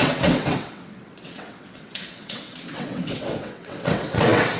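Scissors cutting through packing tape on a cardboard shipping box, with the cardboard rustling and scraping as it is worked open: a string of irregular scrapes and rustles, the loudest about four and a half seconds in.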